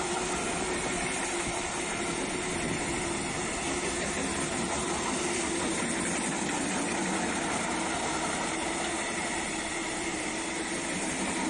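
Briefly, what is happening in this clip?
Electric locomotive and a long container freight train approaching and passing close by.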